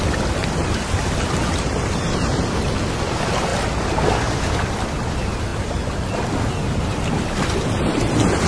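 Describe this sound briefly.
Small sea waves breaking and washing up over a pebble beach.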